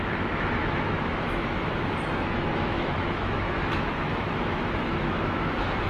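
Powder coating booth's air extraction and a hand-held electrostatic powder spray gun blowing powder: a steady rushing noise with a low hum, and a brief louder hiss near the end.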